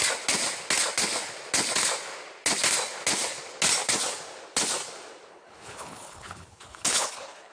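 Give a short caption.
Rapid strings of gunshots from a competitor shooting a 3-gun stage, opening with semi-automatic rifle fire.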